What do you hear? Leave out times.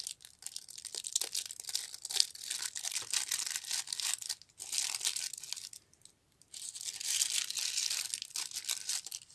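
Black tissue paper being unwrapped and handled, rustling and crinkling in long stretches with brief pauses.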